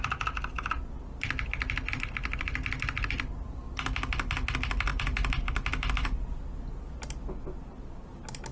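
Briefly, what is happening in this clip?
Typing on a Drop ALT mechanical keyboard with lubed, filmed Drop Halo Clear tactile switches and MT3 keycaps, in fast runs of keystrokes broken by short pauses. The spring ping typical of these switches is gone after a swap to 65 g TX springs.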